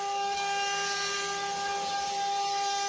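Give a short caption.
Multi-spindle wood CNC router carving, its spindles running with a steady, unchanging whine over the noise of the bits cutting into the wood.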